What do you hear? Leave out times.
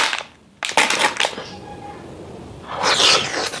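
Close-miked eating sounds in quick succession: bites, sucking and chewing on frozen ice cream and ice pop treats.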